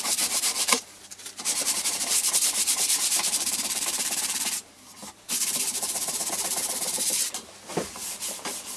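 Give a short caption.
Hand sanding with 240-grit sandpaper along the grain of a honey locust wood bowl: quick, scratchy back-and-forth rubbing that stops for a moment a few times as the hand shifts.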